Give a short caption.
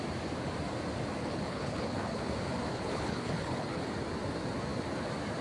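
River in flood, peat-brown water rushing fast through rocky rapids: a steady, loud, unbroken noise of white water.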